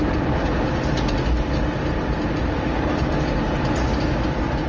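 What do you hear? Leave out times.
On-board sound of a Mercedes-Benz Citaro O530 single-deck bus cruising at speed: diesel engine and road noise running steadily with a constant hum and no gear changes or stops.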